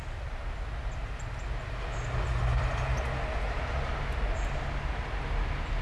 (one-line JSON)
{"title": "all the mornings of the ... - aug 16 2013 friday 07:22", "date": "2013-08-16 07:22:00", "latitude": "46.56", "longitude": "15.65", "altitude": "285", "timezone": "Europe/Ljubljana"}